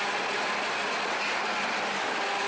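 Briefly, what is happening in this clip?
Suzuki SV400S motorcycle's V-twin engine running at speed inside a road tunnel, over steady wind and road noise; the engine note climbs in short glides again and again.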